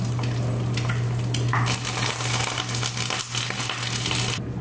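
Eggs frying in a pan: a steady sizzle with a few brief scrapes and clicks from a spatula. The sizzle stops abruptly about four and a half seconds in.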